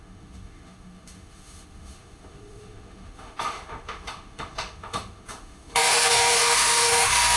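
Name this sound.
wood lathe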